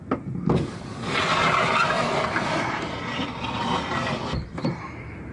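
A sharp click, then a car's rear door window glass lowering in its channel for about three seconds with a steady rubbing, sliding sound. It stops with a click.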